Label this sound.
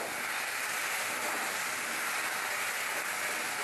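frying food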